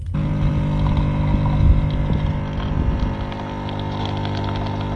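Capsule coffee machine's pump humming steadily as it brews, with coffee running into a stainless steel mug; the hum starts suddenly about a third of a second in.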